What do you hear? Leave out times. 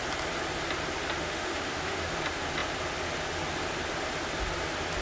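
Handheld gas torch burning with a steady hiss.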